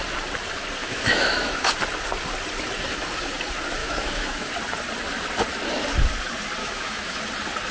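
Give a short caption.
A small mountain stream trickling steadily over rocks.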